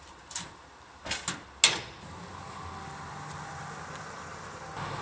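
A few sharp knocks, the loudest about one and a half seconds in, followed by a vehicle engine running steadily, a little louder near the end.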